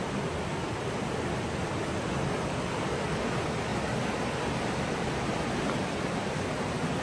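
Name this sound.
river rapids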